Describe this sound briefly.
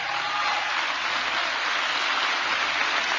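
Church congregation applauding: a steady wash of clapping from a large crowd.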